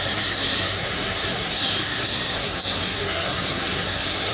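Small birds chirping, short high calls every half second to a second, over a steady low hum.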